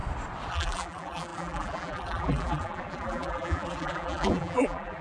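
Scuffs and knocks as a gloved hand grips and shifts a wooden wall stud in a timber frame, over a steady outdoor background hiss. There is a sharp knock about halfway through and a louder one near the end.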